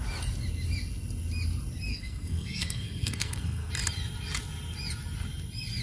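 Small knife scraping skin off a taro root, with a few sharp clicks about halfway in and near the end. Birds chirp over and over in the background above a low rumble and a steady high whine.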